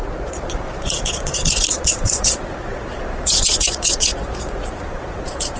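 Fingertips patting liquid blush onto the cheek: faint, quick soft ticks in two short flurries, about half a second in and about three and a half seconds in, with a few more near the end.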